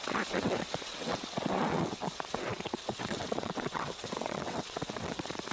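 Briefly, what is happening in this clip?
Snow crunching and crackling in a dense, irregular stream as a small motorised Lego train ploughs through it along its track.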